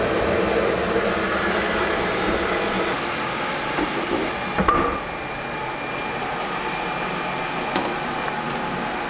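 Steady machine hum, with a single sharp knock about halfway through.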